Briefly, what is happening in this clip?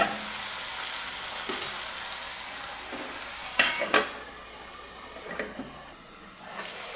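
Chicken pieces sizzling as they fry in oil in an aluminium kadai, with a metal spatula scraping and clicking against the pan as they are stirred.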